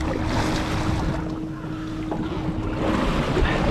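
Wind buffeting the microphone and choppy sea water lapping around a small boat, under a steady hum.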